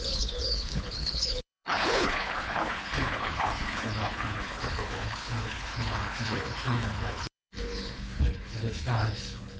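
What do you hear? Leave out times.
Small birds chirping and singing over a steady low rumble.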